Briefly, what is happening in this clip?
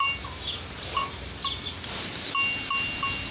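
Small metal bells ringing in quick, uneven strokes.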